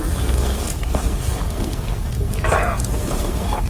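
Sipping and swallowing a drink from a mug, with one louder slurp a little under three seconds in, over a low steady rumble.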